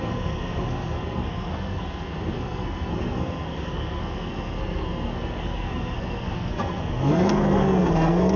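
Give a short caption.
Comp safari off-road racer's engine running steadily, heard from inside the cab.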